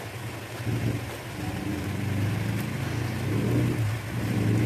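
A steady low hum like a running motor, with a short click just after the start.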